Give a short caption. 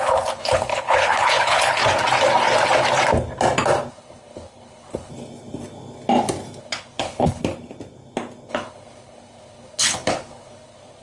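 Wire coil whisk beating flour into a wet yeast batter in a plastic tub.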